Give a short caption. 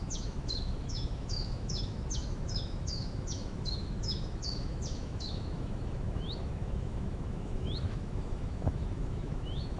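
A songbird singing faintly.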